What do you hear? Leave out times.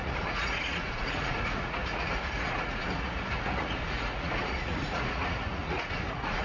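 Passenger train pulling into a station, heard from an open coach door: wheels clacking over rail joints and points above a steady rolling rumble.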